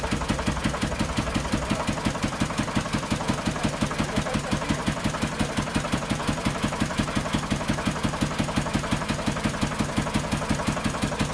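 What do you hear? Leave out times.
Vintage vertical stationary engine starting up.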